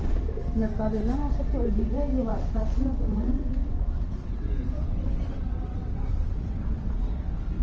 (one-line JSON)
{"title": "Julián de Obregón, Obregon, León, Gto. - Entrando a una vecindad y caminando por sus pasillos.", "date": "2021-11-29 13:38:00", "description": "Entering a neighborhood (called \"vecindad\" in Mexico) and walking through its corridors.\nI made this recording on November 29, 2021, at 1:38 p.m.\nI used a Tascam DR-05X with its built-in microphones and a Tascam WS-11 windshield.\nOriginal Recording:\nType: Stereo\nEsta grabación la hice el 29 de noviembre de 2021 a las 13:38 horas.", "latitude": "21.13", "longitude": "-101.69", "altitude": "1808", "timezone": "America/Mexico_City"}